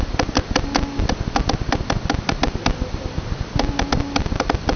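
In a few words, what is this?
clicks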